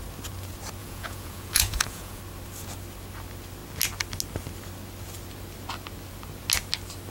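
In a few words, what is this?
magnet balls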